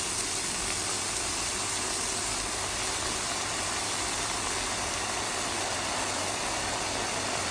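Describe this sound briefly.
A steady, even hiss with no distinct knocks or voices.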